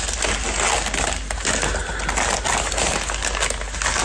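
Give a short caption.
Wrapping on a small advent-calendar package crinkling and rustling as it is opened by hand to get at a ball of wool.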